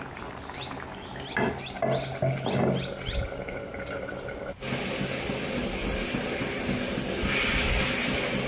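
A few short, loud sounds in the first half, the loudest about one and a half seconds in. Then, after a sudden change, a steady hiss of batter cooking in a hot aluminium pan as it is spread by hand, growing a little louder near the end.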